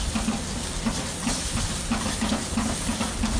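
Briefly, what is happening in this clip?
Chopped tomatoes and beef kidney pieces sizzling in oil in a black wok, stirred and scraped with a metal spatula as the tomatoes cook down.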